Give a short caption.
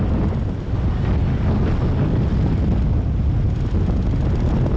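Road and traffic noise from a car driving slowly through city streets: a loud, steady low rumble from the car and surrounding vehicles.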